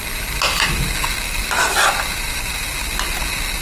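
A spoon tapping and scraping a small plastic bowl as sour yogurt is spooned out into flour. There are two sharp taps just over half a second in, a short scrape a little later, and a faint tap near the end.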